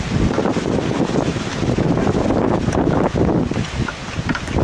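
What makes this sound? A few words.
wind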